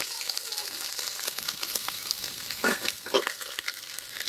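Small puti fish sizzling in hot oil in a metal wok, with a metal spatula scraping and clicking against the pan as the fried fish are lifted out onto a steel plate; a few sharp clinks come about three seconds in and near the end.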